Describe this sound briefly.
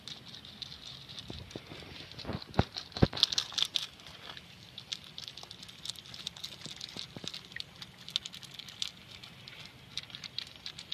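Close-up crackling and scratching of fingers picking at a rough, bumpy surface: many small irregular clicks.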